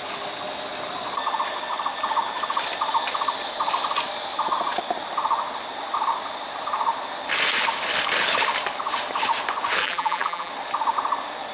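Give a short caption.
Forest ambience.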